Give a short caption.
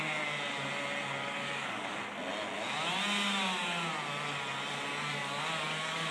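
Husqvarna two-stroke chainsaw cutting through a lime tree trunk, its engine pitch rising and falling under load.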